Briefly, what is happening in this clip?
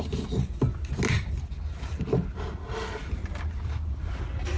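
Handling noise of a plastic clamp meter and hands in a wooden cabinet: a few sharp clicks and some rubbing.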